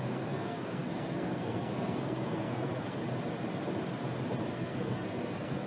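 Steady road and wind noise heard inside the cabin of a car driving at speed.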